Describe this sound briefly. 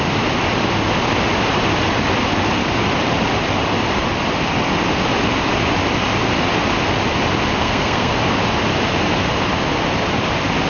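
Flex-wing microlight trike in cruising flight: a loud, steady rush of airflow over a wing-mounted camera's microphone, with the trike's engine and pusher propeller running underneath.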